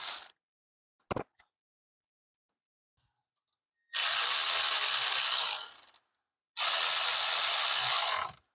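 Milwaukee cordless electric ratchet running in bursts: a short one at the start, then two runs of about two seconds each, plus two quick blips near the end. It is driving down the bolt on a ground ring terminal.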